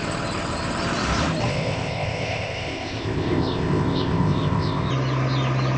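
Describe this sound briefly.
Heavy truck engines running steadily.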